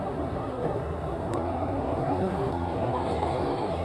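JR East GV-E400 diesel-electric railcar approaching, its engine running with a steady low hum.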